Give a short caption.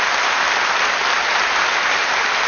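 Sampled recording of a crowd applauding.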